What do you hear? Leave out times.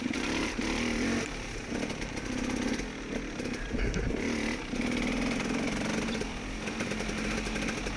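Dirt bike engine running and revving up and down as the throttle is worked.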